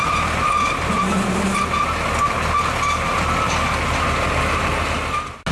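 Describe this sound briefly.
Komatsu GD625A motor grader working.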